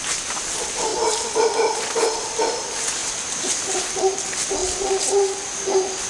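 A troop of howler monkeys howling: a run of repeated, pitched calls starting about half a second in and going on in overlapping bouts.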